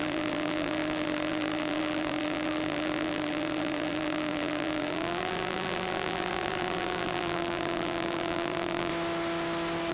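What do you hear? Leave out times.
Electric motor and propeller of a Skywalker FPV model plane, heard through the onboard camera's mic as a steady, loud whine.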